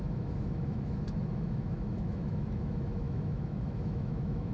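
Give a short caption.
Steady cabin noise inside an Airbus A320 descending on approach: a deep, even rush of airflow and engine noise, with a faint steady whine on top.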